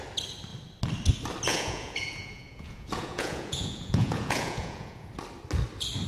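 Squash rally: the ball cracking off rackets and the court walls about once a second, with short high squeaks of court shoes on the wooden floor between shots.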